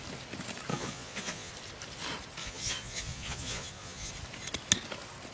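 Scattered knocks and taps of a machete cutting and striking a short green bamboo tube, with one sharper knock about four and a half seconds in.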